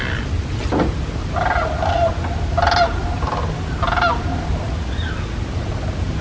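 Wild birds calling in a marsh. A few rapid, stuttering calls come between about one and a half and four and a half seconds in, then fainter short notes rise and fall and repeat several times near the end.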